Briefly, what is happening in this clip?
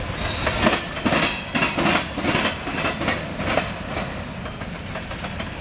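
Covered hopper cars of a CSX freight train rolling past close by, their wheels clacking over rail joints in quick, uneven clusters.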